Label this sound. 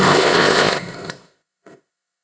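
impact wrench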